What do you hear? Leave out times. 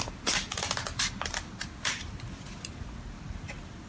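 Scissors snipping through a folded sheet of paper: a rapid series of short, sharp cuts in two runs.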